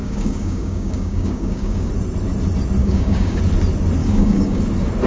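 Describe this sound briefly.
Tram car running on rails.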